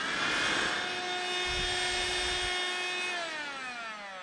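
Ambiano wet and dry cordless handheld vacuum cleaner running: its motor whine rises in pitch through the first second as it spins up, holds steady, then is switched off a little over three seconds in and winds down with falling pitch.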